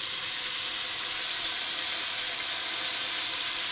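Beef and onion frying in oil in a stainless steel pot, a steady sizzling hiss.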